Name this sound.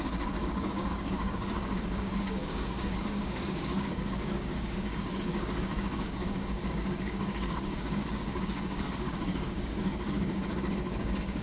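train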